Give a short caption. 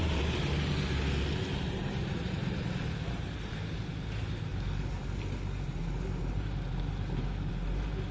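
Heavy Tata diesel trucks passing close by at low speed over a rough, wet road.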